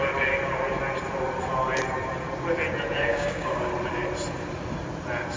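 Class 442 electric multiple unit pulling away from the platform, with a station public-address announcement over it and a sharp click about one and a half seconds in.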